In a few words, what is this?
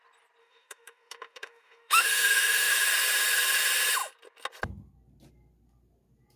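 blender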